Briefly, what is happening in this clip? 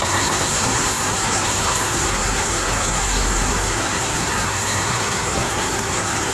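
Salmon fillets sizzling in butter and oil in a nonstick wok, a steady hiss that slowly eases.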